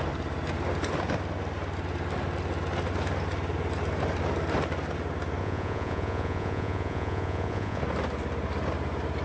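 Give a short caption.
Polaris Ranger side-by-side UTV engine running steadily at low speed under load as it tows a wooden chicken tractor across grass, with scattered knocks and rattles.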